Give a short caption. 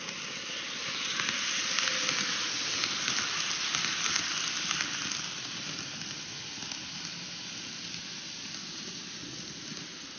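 N-gauge model train (Microace Seibu 4000 series four-car set) running on sectional track.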